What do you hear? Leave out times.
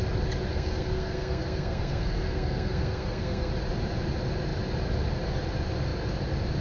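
Steady low rumble inside the cabin of an Airbus A321 jet as it taxis with its engines at idle, with a faint steady hum over it.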